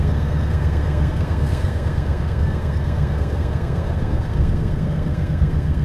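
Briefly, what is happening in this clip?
Engine and running noise of a 1997 Isuzu Cubic KC-LV380L city bus, heard from inside the bus.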